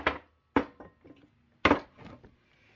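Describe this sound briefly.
Steel helmet being handled on a wooden workbench.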